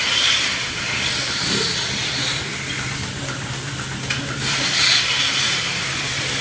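Vacuum milking equipment in a milking parlor: a steady low hum, with rushes of hissing air from the milking units twice.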